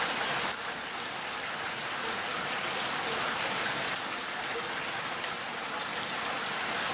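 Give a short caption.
Steady, heavy rain falling and pattering on grass and ground.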